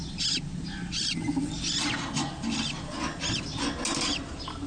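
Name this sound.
budgerigar chick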